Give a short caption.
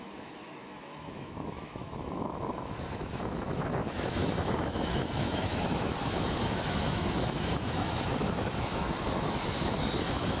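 Racing karts running past on a rain-soaked track: a loud, steady wash of motor noise and wet-tyre spray.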